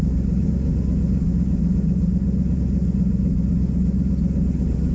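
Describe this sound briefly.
Chevrolet S10 drag truck's engine idling steadily, heard from inside the cab.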